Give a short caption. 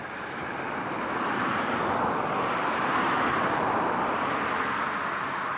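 Massey Ferguson 640 combine harvester running as it cuts wheat, a steady mechanical rush that rises and falls in level.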